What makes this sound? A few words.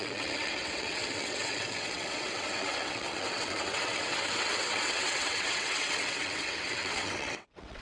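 model train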